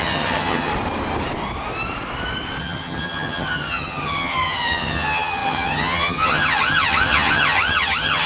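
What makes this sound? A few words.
siren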